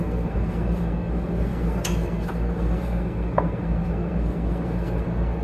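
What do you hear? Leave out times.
A steady low hum, with three faint light clicks of vegetable slices and fingers against a glass baking dish of rice as the slices are laid out.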